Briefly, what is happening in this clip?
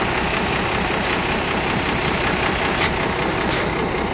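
Fendt 612 LSA tractor's six-cylinder diesel engine running steadily.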